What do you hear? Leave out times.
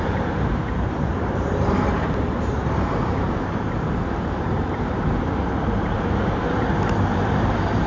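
Steady city traffic noise with a Tatra T3SUCS tram running toward the microphone along its track.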